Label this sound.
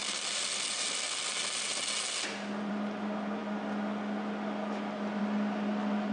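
angle grinder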